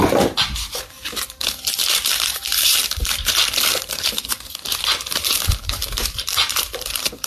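Foil wrapper of a Panini Prizm NBA trading-card pack being torn open and crinkled by hand. The tearing and crackling is densest in the first half, then settles into sparser crinkles.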